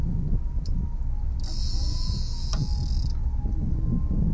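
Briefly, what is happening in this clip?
Fishing reel clicking in rapid runs, the ticks blurring at times into a continuous high buzz, over a heavy low rumble of wind buffeting the microphone.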